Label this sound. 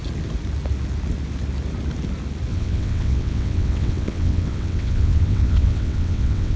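rain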